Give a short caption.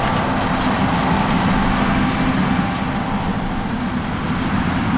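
John Deere S780 combine running steadily while harvesting corn through a 616C 16-row chopping corn head.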